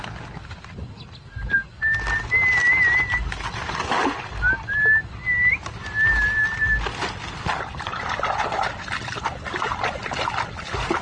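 Dry palm fronds rustling and crackling as they are dragged off a bamboo fish trap, with one sharp knock about four seconds in and water splashing near the end. A clear whistling in several short wavering phrases runs from about one to seven seconds in.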